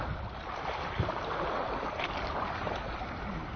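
Steady rushing of wind on the microphone and sea water washing around a small outrigger boat, with no engine tone.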